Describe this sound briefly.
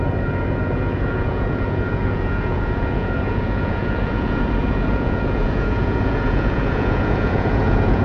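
Three KiwiRail diesel-electric locomotives heading a long, heavy freight train up a steep grade, engines working hard. There is a steady deep rumble with a steady high whine over it, growing slowly louder.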